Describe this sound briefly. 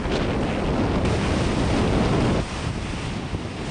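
Storm-driven lake waves crashing and surging onto a shallow beach, with strong wind buffeting the microphone.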